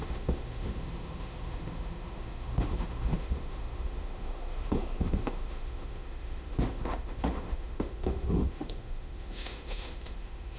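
Aari hook needle punching through taut embroidery fabric in a frame while sugar beads are stitched on, with scattered light taps and clicks. Near the end come two short rasping swishes of thread or cloth.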